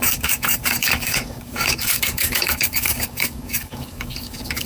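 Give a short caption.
Thin plastic tray of a DIY candy kit clicking and crackling in quick, irregular ticks as fingers press and knead the dough inside it, thinning out to a few louder clicks later on.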